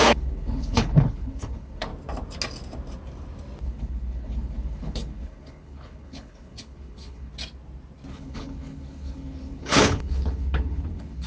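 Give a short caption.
Rusty bolts, nuts and washers being removed by hand from a steel base plate: scattered metal clinks, knocks and scrapes.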